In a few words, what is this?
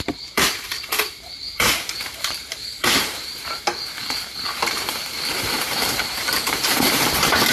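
breaking branches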